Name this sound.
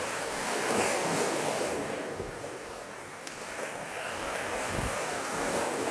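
surf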